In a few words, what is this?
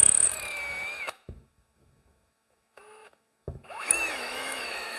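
drill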